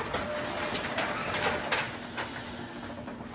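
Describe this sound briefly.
A thermoforming production line running: machinery hum with irregular mechanical clatter and knocks, and plastic parts rattling on the conveyor.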